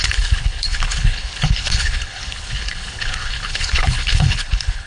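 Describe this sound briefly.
YT Tues downhill mountain bike rattling down a rough dirt trail: tyres rumbling over the ground.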